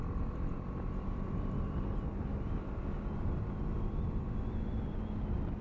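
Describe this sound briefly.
BMW G 310 R's 313 cc single-cylinder engine with its stock exhaust, heard from the saddle while accelerating.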